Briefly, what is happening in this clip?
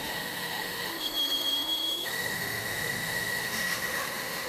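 Bandsaw running and cutting a thick wooden chair-seat blank along a curve.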